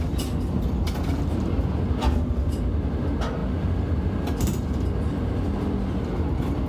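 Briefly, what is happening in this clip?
Ship-to-shore container crane heard from the operator's cab: a steady low machinery rumble with scattered clicks and knocks while the spreader is worked down a container ship's cell guides.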